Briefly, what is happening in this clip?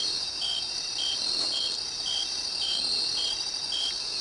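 Rainforest insect chorus.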